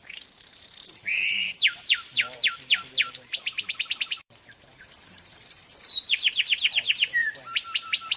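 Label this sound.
wren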